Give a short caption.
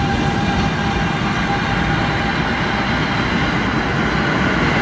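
New York City subway train, an R160B on the Q line, running with a steady rumble.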